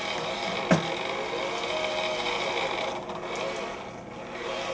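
Electric hand mixer running, its beaters churning thick cream cheese in a bowl, with a single knock about a second in.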